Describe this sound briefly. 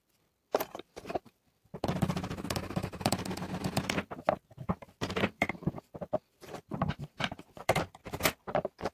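Metal parts of a Gamo Shadow 1000 break-barrel air rifle being handled during disassembly: scattered clicks and knocks.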